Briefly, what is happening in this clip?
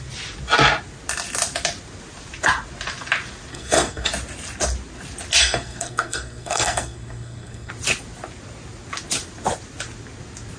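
Slime being mixed and worked, giving faint, irregular sticky clicks and small crackling pops scattered throughout.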